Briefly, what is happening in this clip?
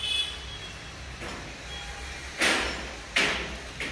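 Construction work in a large room.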